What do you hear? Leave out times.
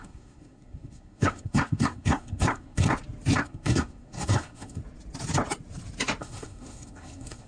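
Kitchen knife slicing an onion on a wooden cutting board.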